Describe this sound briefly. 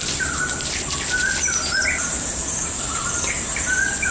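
Birds chirping in short repeated calls over a steady high-pitched insect drone, with scattered light clicks.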